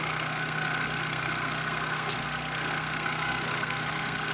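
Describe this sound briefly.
Small gasoline engine of a County Line 25-ton log splitter running at a steady speed.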